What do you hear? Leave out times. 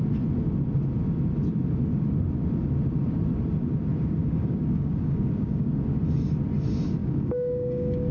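Airbus A350-900 cabin noise while taxiing: the steady low rumble of its Rolls-Royce Trent XWB engines at taxi thrust with the cabin air, heard from a window seat beside the engine.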